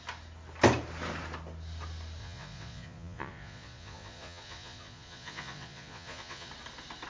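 Pasta machine being worked: a sharp click about half a second in, then a steady low mechanical hum with a hiss and light rattling that stops near the end.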